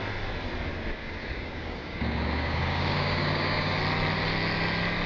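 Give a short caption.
Vehicle engine working under load while towing through snow.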